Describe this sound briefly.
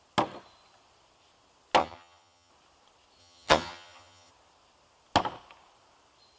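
Axe chopping into a wooden pole lying on the ground.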